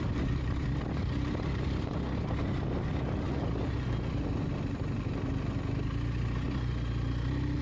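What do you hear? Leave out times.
BMW R1250GS boxer-twin engine running steadily.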